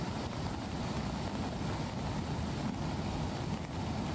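Wind buffeting the microphone in stormy weather, a loud, steady low rumble.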